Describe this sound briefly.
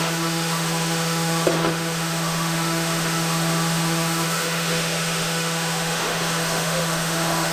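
Random orbital sander with a dust-extraction hose running steadily over a plywood countertop, taking the high spots off to flatten the surface.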